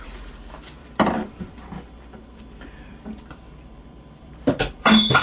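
Drinking through a straw from a glass mug: a short noisy sip about a second in. Near the end come two sharp knocks, and the louder one leaves a brief high ringing tone, like glass clinking against something hard.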